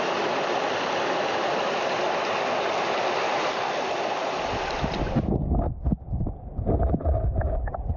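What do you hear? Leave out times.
Mountain trout stream rushing over rocks.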